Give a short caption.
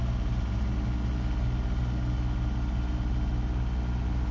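A car engine running steadily at one low pitch.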